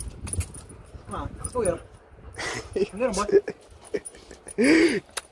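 Siberian husky whining and 'talking': a run of short howl-like cries, each rising and then falling in pitch, starting about one and a half seconds in. The loudest comes just before the end.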